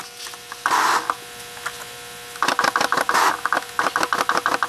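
A rapid, uneven run of small dry clicks and rustles, beginning about halfway through, with a few short soft hisses, over a faint steady hum.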